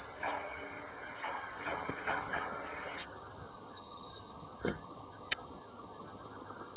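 Steady, high-pitched trilling of singing insects in the background, like a cricket chorus, with a faint click or two about four and a half seconds in.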